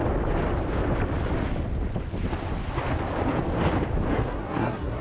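Wind buffeting the microphone aboard a sailboat under way: a steady, loud rush of noise.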